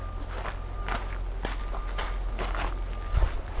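Footsteps on a gravel path, roughly two steps a second, over a steady low rumble, with a heavy low thump near the end.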